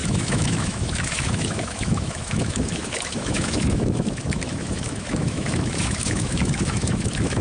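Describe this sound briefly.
A cast net being dragged through shallow pond water toward the bank, the water splashing and sloshing continuously, with wind buffeting the microphone.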